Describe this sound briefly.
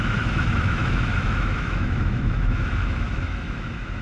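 Motorcycle riding along a street.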